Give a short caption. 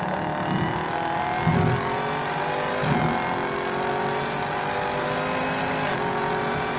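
Supercharged 6.2-litre LT4 V8 of a 2017 Camaro ZL1 pulling hard at full throttle, its pitch climbing through a string of upshifts of the 10-speed automatic.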